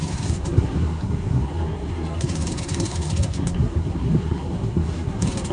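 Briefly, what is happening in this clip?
Twin outboard motors running at slow trolling speed, a steady low drone.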